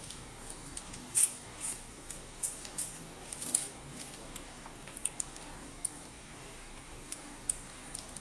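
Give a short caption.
Scattered faint clicks and soft squishes of fingers handling a plastic takeout container while squeezing calamansi over grilled squid, a few clicks louder than the rest, over a low steady room hum.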